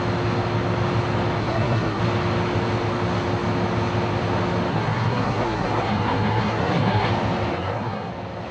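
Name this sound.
diesel locomotive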